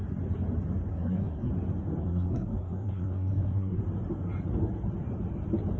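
Steady low rumble with a constant faint hum and a few faint ticks.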